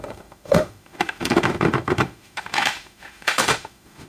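Hard plastic dehydrator trays and a cut plastic mesh grate being handled and set down: a run of clacks and scrapes, with one sharp click just under a second in.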